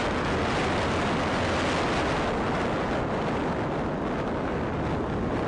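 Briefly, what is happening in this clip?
Wind rushing over the microphone of a Bajaj Pulsar 180 motorcycle riding at speed, mixed with its single-cylinder engine running steadily underneath; loud and continuous.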